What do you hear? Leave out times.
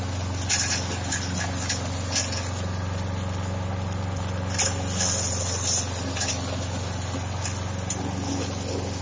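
Gasoline walk-behind lawn mower's small engine running steadily at cutting speed, with several brief sharp clatters mixed in.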